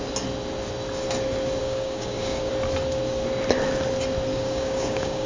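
A few faint, light clicks as small metal parts of a down-tube friction shift lever are handled against the bicycle frame, with one sharper click about three and a half seconds in, over a steady faint hum.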